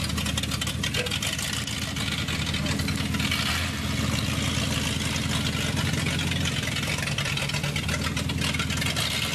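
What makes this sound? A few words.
car engine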